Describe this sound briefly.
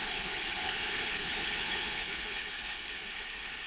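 Onboard sound of a Sodi rental kart running at race pace: a dense, even mechanical rattle and hiss of engine and chassis vibration, with a faint engine note that rises and falls slowly through the corners.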